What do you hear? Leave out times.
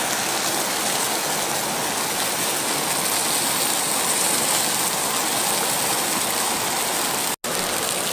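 Fast-flowing, swollen river water rushing steadily.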